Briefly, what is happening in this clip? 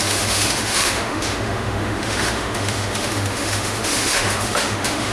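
Water boiling in a steel pot as dry spaghetti is fed in: a steady hiss with a low hum underneath and a few scattered crackles and clicks.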